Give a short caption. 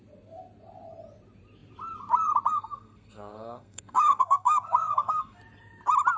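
Zebra dove (perkutut) cooing over and over.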